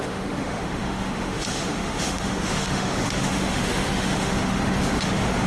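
Steady background noise: a low hum under a hiss, with a few faint clicks.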